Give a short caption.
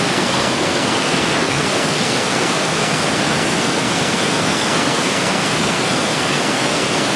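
A waterfall: water pouring and splashing in a loud, steady rush that does not change.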